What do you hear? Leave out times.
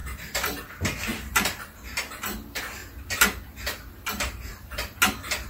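An 1862 Black Forest carillon tall-case clock's movement ticking steadily and faintly; its bells are not ringing.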